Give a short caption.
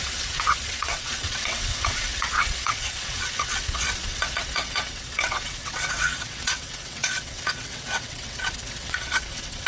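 Cooked white rice being spooned out of a pot onto a hot, oiled flat-top griddle: a steady sizzle, with frequent sharp clicks and scrapes of the spoon against the pot.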